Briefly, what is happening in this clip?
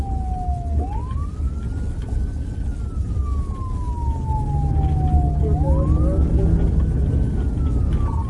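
Police siren on the wail setting.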